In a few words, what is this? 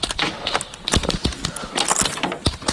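gunfire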